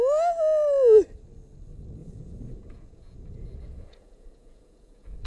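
A woman's high-pitched wail, rising then falling in pitch, lasting about a second, uttered in fright while dangling on a bungee-type jump rope. After it comes a low rumbling noise on the microphone, dropping away for about a second near the end.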